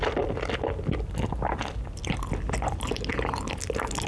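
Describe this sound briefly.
Close-miked chewing of a mouthful of saucy food, with many short, irregular wet clicks and crunchy bites.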